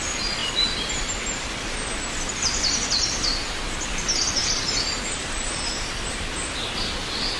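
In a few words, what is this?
bird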